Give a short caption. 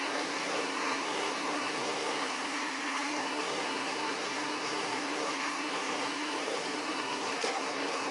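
A motor running steadily, humming with a couple of steady tones.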